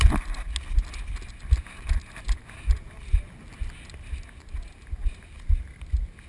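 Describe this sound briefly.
Footsteps on grass thudding through a head-strapped GoPro in its waterproof housing.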